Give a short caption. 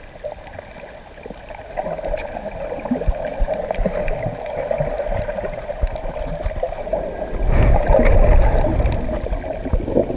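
Muffled underwater water sound picked up by a submerged GoPro camera: low sloshing and gurgling.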